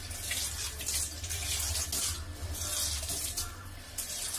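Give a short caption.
Tamarind water simmering in an aluminium kadai of bitter gourd curry: soft, irregular hissing and bubbling over a low steady hum.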